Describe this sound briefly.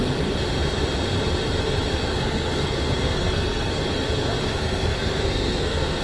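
Steady drone of a bus heard from inside the passenger cabin, engine and road noise as it moves slowly in town traffic.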